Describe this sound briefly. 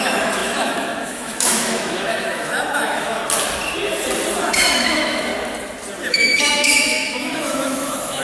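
Echoing sports-hall sound of indistinct voices.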